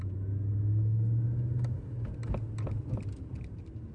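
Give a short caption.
2014 Audi RS5 rolling slowly over a bump.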